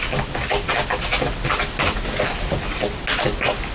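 A deck of oracle cards being shuffled by hand: a run of soft, irregular card clicks and flicks, several a second.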